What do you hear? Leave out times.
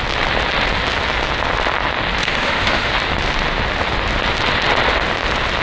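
Isuzu V-Cross 4x4 rolling slowly along a dirt track: a steady crackling patter of tyres over gravel and leaves above a low rumble.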